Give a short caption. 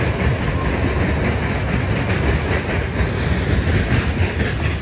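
Freight train of tank cars rolling past close by: a steady wheel-on-rail rumble with the clickety-clack of wheels passing over rail joints.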